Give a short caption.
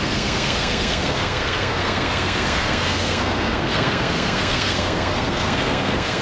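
Sailfish center-console boat running at speed: a steady engine drone under heavy wind buffeting on the microphone and the rush of spray off the hull.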